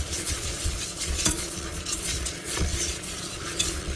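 A wire whisk stirring and scraping thick choux pastry dough in a stainless steel pot, flour being worked into boiled water and butter over the heat. The metal whisk clicks irregularly against the pot, sharpest right at the start.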